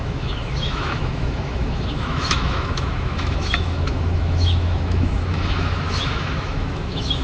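Outdoor ambience: small birds chirping here and there over a low rumble that swells about four and a half seconds in.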